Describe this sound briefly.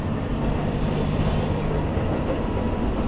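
Cabin sound of a KiHa E130-series diesel railcar running: a steady low drone from the diesel engine and running gear.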